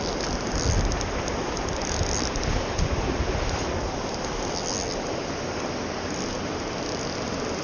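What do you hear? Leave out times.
Fast shallow river water rushing over rapids, a steady hiss.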